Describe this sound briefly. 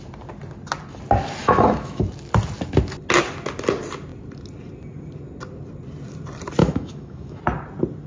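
Kitchen handling sounds: scattered clicks, knocks and rustles as food and packaging are handled, such as frozen mixed vegetables being tipped into a bowl.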